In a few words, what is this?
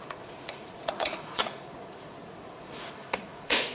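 bearing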